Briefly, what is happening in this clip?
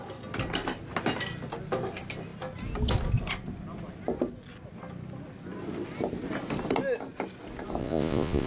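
Metal clinks and knocks from a Bolt It On steel tie-down bar as its hand knobs are unscrewed and the bar is worked loose and lifted out of its floor mounts.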